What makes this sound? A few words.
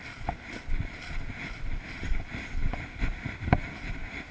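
footsteps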